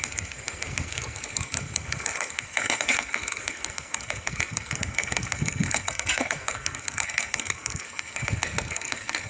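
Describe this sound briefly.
Outdoor ambience on a handheld recording: a constant rapid crackle of clicks.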